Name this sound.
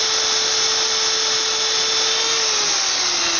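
electric drill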